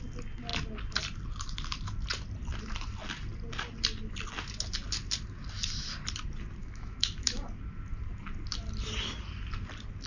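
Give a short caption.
Close-up mouth sounds of people eating king fish curry with rice: wet chewing, smacking and many small sharp clicks, over a steady low hum.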